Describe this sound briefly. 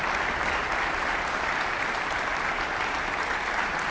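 Audience applauding, steady and sustained.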